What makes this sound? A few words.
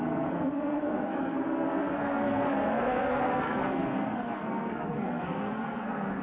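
race car engines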